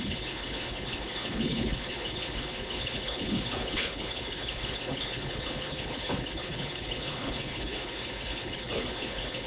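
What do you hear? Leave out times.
Electric rolling mill running with a steady hum while hot steel is fed through its rollers, with occasional light knocks as the bar is turned and rolled again.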